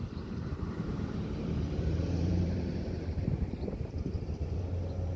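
Cars and SUVs passing slowly one after another close by: engine hum and tyre noise, swelling as each vehicle goes past, louder about halfway through and again near the end.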